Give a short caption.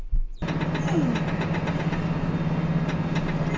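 Farm tractor's engine running at a steady pace, heard from inside the cab as an even, constant drone.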